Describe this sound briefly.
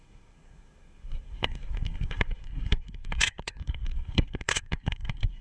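A dog bounding through snow, heard through a camera mounted on its back: dense, irregular knocks, crunches and clatter of paws and body jolting the mount, over a low rumble of handling on the harness.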